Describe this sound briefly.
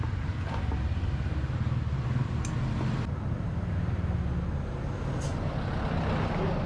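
Steady rumble of motor vehicles running and passing on the road outside, their engine hum shifting as they come and go, with a few sharp clicks of hand tools on metal.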